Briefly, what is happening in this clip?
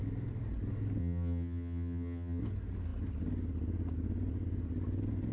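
Adventure motorcycle engine running at steady, low revs while the bike is ridden slowly up a rough, rocky dirt trail.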